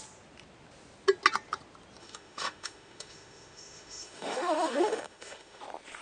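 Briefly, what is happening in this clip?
Filtered water trickling and dripping from a hand-held water filter into a stainless steel mug.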